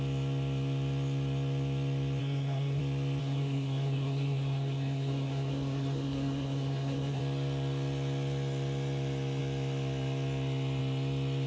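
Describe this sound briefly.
Honda GX50 50cc four-stroke air-cooled outboard running steadily at cruising speed as it pushes the kayak, with water rushing along the hull.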